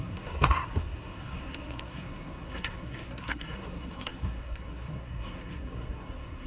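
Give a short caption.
Small handling noises of light-kit mounting clips and a spacer strip being positioned: a few light clicks and taps.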